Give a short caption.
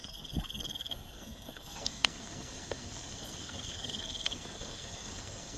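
Crickets chirping steadily in a night wood, with scattered soft thuds and clicks from wild boar and piglets moving and rooting on the ground.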